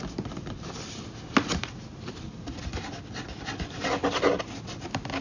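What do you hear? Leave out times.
Kitten moving about inside a maze of taped cardboard boxes.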